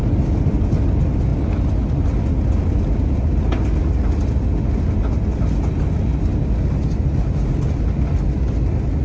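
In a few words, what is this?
airliner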